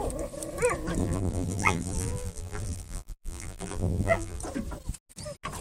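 An excited dog whining faintly in a few short whimpers.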